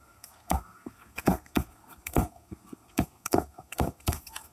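A stylus tapping and clicking against a tablet's glass screen during handwriting: a dozen or so short, sharp clicks at an irregular pace.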